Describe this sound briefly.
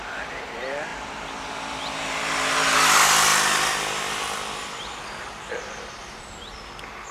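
Fokker 100 airliner's twin Rolls-Royce Tay turbofan engines passing low overhead on landing approach. A broad jet rush swells and fades several times, with a thin engine whine that slowly falls in pitch.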